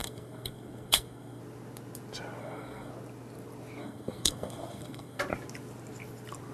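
A cooked whiteleg shrimp's shell being peeled off by hand: a few soft crackles and snaps, the sharpest about a second in and small clusters near the middle, over a faint steady room hum.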